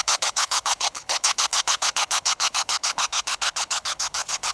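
Spirit box sweeping through radio stations: a rapid, even pulsing of radio static, about ten bursts a second. It cuts off suddenly at the end.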